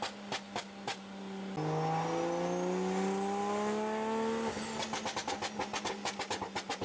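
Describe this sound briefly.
Nissan Skyline R34's straight-six with a straight-piped exhaust, heard from inside the cabin. The engine revs hard through the gears in several rising pulls, and between the pulls the exhaust gives rapid runs of pops and crackles.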